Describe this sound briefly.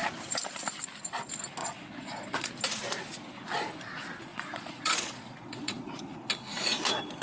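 A dog barking now and then, among scattered short knocks and rustles.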